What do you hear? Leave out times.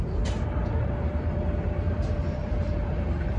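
Steady low rumble of airport noise heard from behind the terminal window glass.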